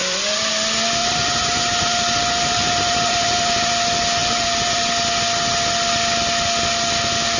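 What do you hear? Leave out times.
3536 brushless outrunner motor driving an 8x6 three-blade propeller on a 4S battery.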